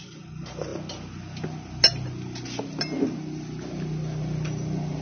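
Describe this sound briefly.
Eating noises with cutlery clinking: short soft clicks.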